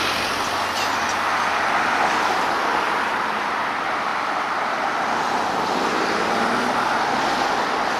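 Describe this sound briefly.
Wind buffeting the microphone.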